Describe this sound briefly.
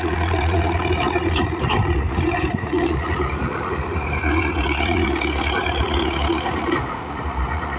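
Indo Farm tractor's diesel engine running steadily under load as its front loader-dozer blade pushes soil along a dirt track.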